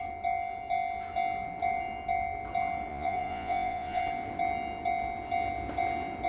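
Japanese railway level-crossing warning bell ringing with a steady, repeating ding, a little over two strikes a second. A low rumble builds under it near the end.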